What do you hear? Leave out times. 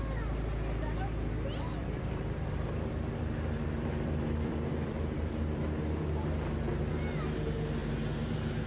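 A steady, loud low motor hum with several pitched lines, running unchanged throughout, with faint voices behind it.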